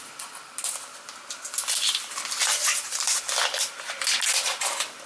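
Wrapper of a block of fresh yeast crinkling and tearing in short, faint crackles, which come thicker from about two seconds in.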